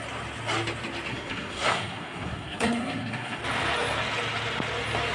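Spiced onion masala frying in a kadhai, a steady sizzle that grows louder from about three and a half seconds in, under a low steady hum. A few utensil knocks sound, with a sharp click about two and a half seconds in.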